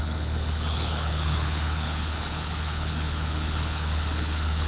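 Propeller aircraft's wing-mounted engine and propeller droning steadily, heard from inside the cabin, with a deep, even hum under a constant rush of air.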